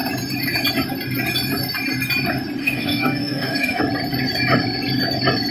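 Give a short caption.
Automatic plastic cutlery packing machine running: a steady machine hum with continual light clicks and clinks from its moving parts.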